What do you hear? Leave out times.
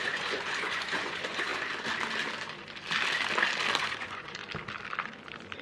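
Paper and plastic wrapping rustling and crinkling in repeated bursts as a bubble tea cup and its wide straw are unwrapped.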